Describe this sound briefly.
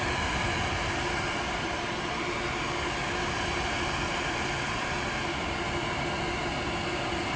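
Pet grooming blow dryer running steadily, blowing air through a poodle's wet coat.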